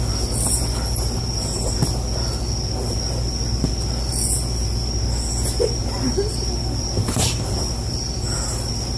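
Crickets trilling steadily in one high, unbroken tone, with a few brief, higher chirps over it. A single sharp thud about three-quarters of the way through is the loudest sound.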